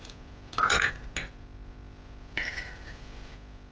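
A stainless steel spiral egg separator clinks sharply against a glass bowl about a second in, followed by a lighter tap. A softer, longer rustling sound follows near the end.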